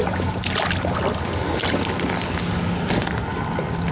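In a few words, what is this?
water splashing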